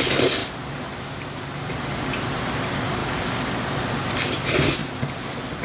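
A person slurping spicy mixed noodles off chopsticks. There is one long loud slurp at the start and two shorter slurps about four seconds in, over a steady low hum.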